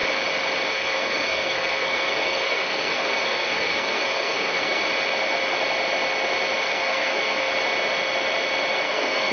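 Belt sander running steadily with a steel T-bolt's head held against the moving belt, grinding it thinner; a steady motor whine sits over the sanding noise. It starts abruptly and cuts off suddenly just before the end.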